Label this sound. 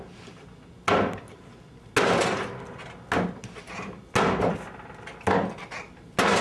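clay slamming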